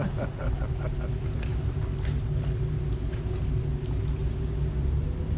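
Tour boat's engine running steadily under way, a low drone with a faint steady hum above it.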